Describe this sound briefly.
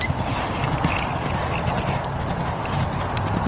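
Hoofbeats of a paint horse mare loping on soft sand arena footing: faint, scattered soft clicks and thuds.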